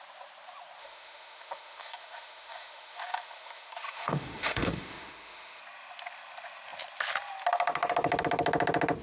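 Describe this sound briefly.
Pliers working through a thick rubber door seal.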